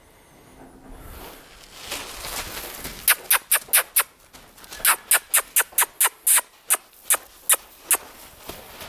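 A quick run of about fourteen short, sharp squeaks in uneven clusters over about five seconds.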